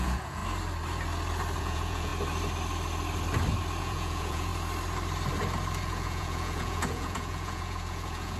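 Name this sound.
garbage truck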